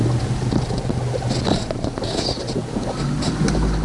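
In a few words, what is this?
boat motor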